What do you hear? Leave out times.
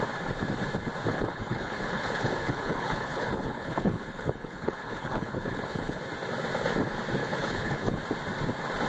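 Running noise of a passenger train at speed, heard from inside an LHB coach: a steady rush and rumble, thick with small irregular knocks and rattles from the wheels and coach.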